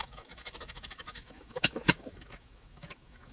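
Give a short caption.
Hands handling a subwoofer amplifier circuit board on a workbench: scattered light clicks and knocks.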